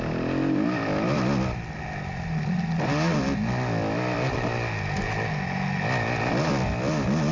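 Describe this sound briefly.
A racing engine running hard for a whole lap stretch, its revs rising and falling over and over as it accelerates, shifts and lets off.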